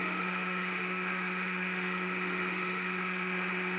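Stihl chainsaw with a narrow carving bar running at high revs while it cuts into a small log, with a steady, high-pitched engine drone.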